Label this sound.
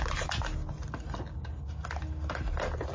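plastic packaging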